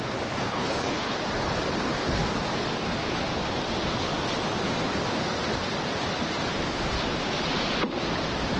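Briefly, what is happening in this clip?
Whitewater rapids rushing loudly and steadily around a kayak, heard close up from the paddler's own camera, with wind buffeting the microphone.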